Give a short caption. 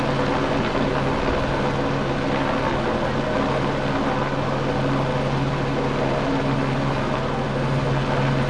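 Firefighting helicopter running steadily in low flight and hover, its rotor and engine making a loud continuous drone with a steady low hum.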